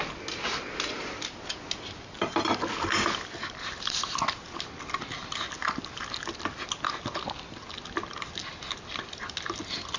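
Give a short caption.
Basenji eating fast from a stainless steel bowl in a wire stand: irregular clinks and scrapes of the metal bowl as she pushes into the food.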